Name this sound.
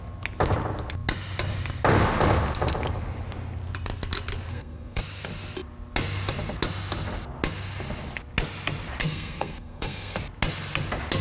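torque wrench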